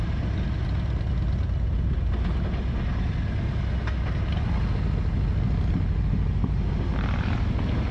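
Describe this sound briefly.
Motorcycle riding along: a steady low engine rumble under heavy wind rush.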